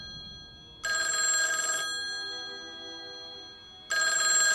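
Rotary-dial desk telephone bell ringing: rings about a second long, roughly three seconds apart, each fading slowly after it stops.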